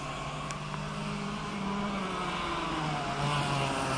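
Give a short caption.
Several cadet racing karts' small engines buzzing around the circuit, their notes rising and falling over and over as the karts accelerate and back off through the corners.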